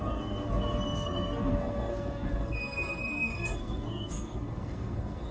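Inside a JR East E127-100 series electric train as it slows: the Toyo Denki GTO VVVF inverter and traction motors whine in steady tones that fall slowly in pitch, with several brief high-pitched squeals about half a second in and again around two and a half to three and a half seconds in.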